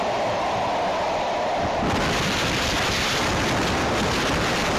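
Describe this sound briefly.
Loud wind buffeting the microphone of a phone held out of a moving train's window, over the running noise of the train.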